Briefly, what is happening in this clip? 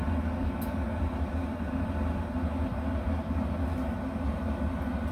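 Wind buffeting the microphone outdoors: a steady, low, fluttering rumble.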